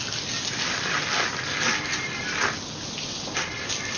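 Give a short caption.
Garden hose spraying water onto a mountain bike: a steady hiss of spray splashing off the frame, fork and wheels and onto the tiled floor.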